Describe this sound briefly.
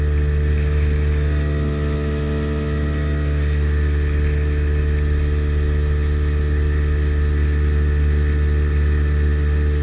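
Sea Ray Sea Rayder jet boat's two-stroke engine running steadily under way, with a constant engine note.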